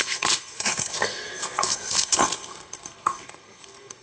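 Paper and card stock being handled: a run of crisp rustles and light clicks as a trading card and a large folded paper checklist are moved about, dying away after about three seconds.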